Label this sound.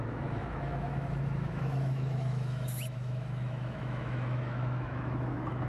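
traffic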